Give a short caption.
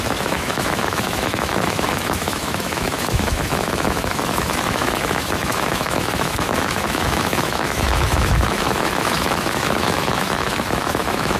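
Steady rain falling.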